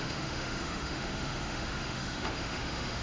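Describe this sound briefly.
Steady machine hum over a low rumble.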